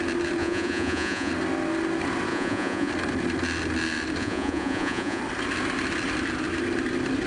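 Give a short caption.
Race truck engine running hard on a short oval.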